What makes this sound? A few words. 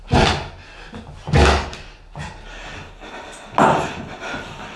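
thuds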